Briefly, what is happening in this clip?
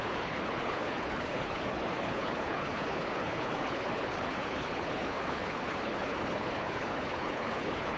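Whitewater rapids of the Niagara River rushing over rock ledges and standing waves: a steady, unbroken rush of water.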